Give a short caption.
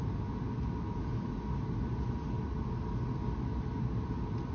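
Steady cabin noise inside a Boeing 737 MAX 8 airliner: a loud, even rumble of its CFM LEAP-1B engines and airflow, with a steady hum on top.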